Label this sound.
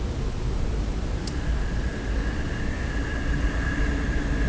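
room tone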